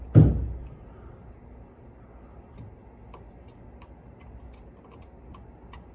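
Handling noise at a workbench: a single dull thump about half a second in, then light, irregular clicks and ticks.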